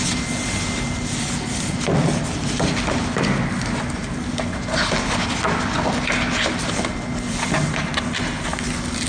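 Pages of a paper brochure being handled and turned on a wooden table: soft, scattered paper rustles, flicks and light taps over a faint steady low hum.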